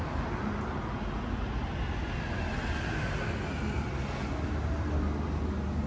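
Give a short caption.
Steady low rumble and hiss of background traffic noise.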